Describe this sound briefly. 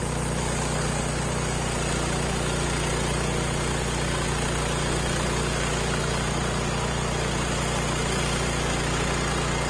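Harbor Freight portable bandsaw mill's gasoline engine running steadily while its band blade is pushed along through a log, cutting a slab.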